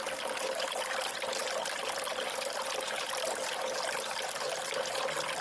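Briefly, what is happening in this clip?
Small pump-fed garden fountain running: water pouring steadily over the lip of a bowl and splashing into the basin below.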